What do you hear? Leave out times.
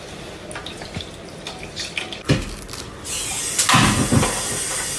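Grated coconut squeezed by hand in a metal sieve, coconut milk dripping and trickling into a steel bowl, with light clicks of metal on metal.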